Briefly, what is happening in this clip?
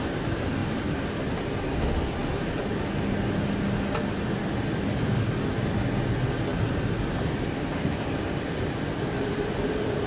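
Steady cockpit noise of a Boeing 737-300 taxiing: its CFM56-3 engines running at low taxi power under the hiss of cockpit air. A faint steady hum comes and goes, and there are a few faint clicks.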